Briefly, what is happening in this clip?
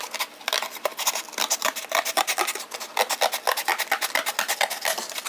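Paper scissors cutting through corrugated cardboard: a rapid crackle of snips in two long runs.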